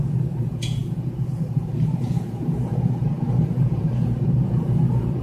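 Cooked spaghetti being served onto a plate with kitchen tongs: a light click of the tongs about a second in and a smaller tick before it, over a steady low rumbling hum.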